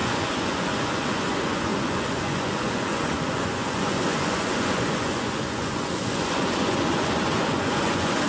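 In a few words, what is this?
ocean waves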